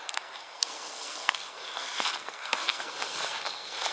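Footsteps through long grass and leafy meadow plants: a steady, fairly faint rustle with a few sharp clicks scattered through it.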